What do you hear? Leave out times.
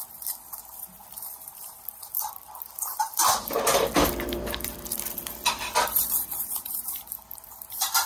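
Knife and utensils scraping and clinking against dishes in irregular strokes as a fish is cut up and its meat taken off the bone.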